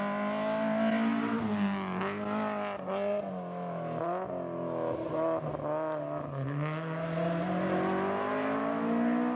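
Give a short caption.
Competition car engines revving hard, their pitch climbing through each gear and dropping at each shift or lift for a bend.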